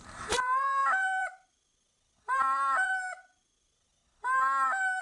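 Short-reed acrylic goose call with a tone chamber blown in three honks about two seconds apart, each jumping in pitch partway through as the reed breaks over. Blown clear, the way young geese sound. A sharp click comes just before the first honk.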